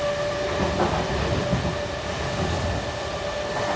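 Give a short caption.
Inside a heritage Sydney S set double-deck electric train pulling out.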